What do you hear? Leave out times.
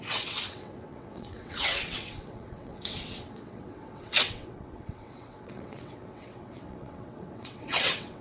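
White athletic tape pulled off the roll in several short rasping pulls, some dropping in pitch, and torn by hand.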